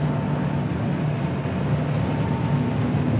isola giudecca, Venezia VE, Italien - Venice - Vaporetto 4.1
On a Vaporetto taxi boat in the late afternoon on a sunny July evening. The sound of the motor, passengers and water in a refreshing wind.
international ambiences
soundscapes and art spaces
Veneto, Italia, 13 July 2022, 18:30